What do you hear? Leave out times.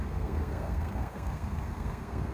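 Steady outdoor background noise, mostly a low, uneven rumble, with a faint high hiss above it.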